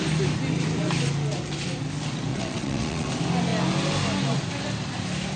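An engine running steadily with a low, even hum, slightly quieter near the end, with voices in the background.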